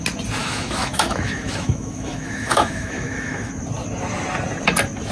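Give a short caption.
Juki computerized sewing machine stitching fabric, a quiet steady motor hum with small clicks and taps from the needle and the handling of the cloth.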